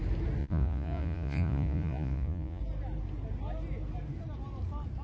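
Caterpillar 345D L excavator's diesel engine running with a steady low rumble that grows heavier for a couple of seconds after a brief dropout about half a second in, with people's voices talking in the background.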